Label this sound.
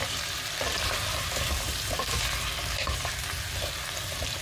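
grater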